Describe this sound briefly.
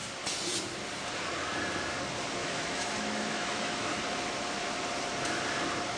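VMC220L CNC vertical machining center at work: the spindle turns a thin tool cutting inside a cast metal housing under flood coolant, a steady hiss with a faint steady whine.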